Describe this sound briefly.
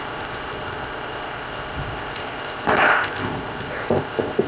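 Small pieces handled at a square glass vase: mostly quiet.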